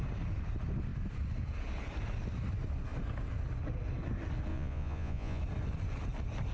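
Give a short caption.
Enduro motorcycle running as it is ridden along a dirt trail, heavily masked by wind rumbling on the microphone.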